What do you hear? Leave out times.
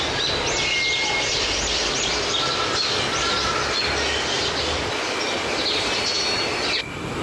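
Several birds chirping and singing over a steady outdoor hiss.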